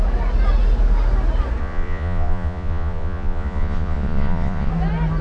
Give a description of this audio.
people after their long paths and many borders, again waiting to continue north, after many years of quiet, forgotten checkpoint territory, old border crossing is filled with refugees, police and army, area transformed into huge guarded camp, border exists again ...